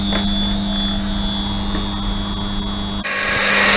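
Vacon frequency converter running as a standalone battery-fed grid converter, idling with no load: a steady low electrical hum and a high-pitched whine over fan noise. A little past three seconds the whine stops and a louder, even rushing noise takes over.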